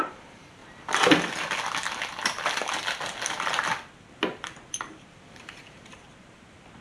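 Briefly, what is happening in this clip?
A few sharp clicks and clacks from a glass bottle and a plastic wing capper being handled.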